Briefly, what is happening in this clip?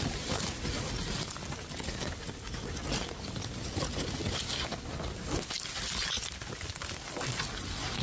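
Leaves and twigs rustling and crackling in irregular bursts with a few sharper snaps, as tree branches are handled to reach a bird's nest.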